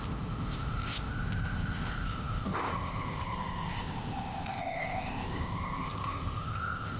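A faint emergency-vehicle siren wailing, its pitch slowly sinking for a few seconds and then rising again. Over it, a knock about three seconds in and a sharp click a couple of seconds later, from trading cards being handled.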